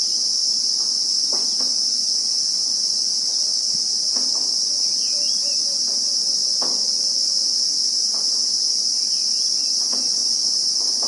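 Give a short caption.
A chorus of cicadas.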